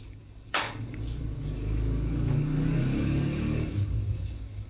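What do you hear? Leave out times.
Eating with the hands from a platter of mutton and rice: small scattered clicks and chewing.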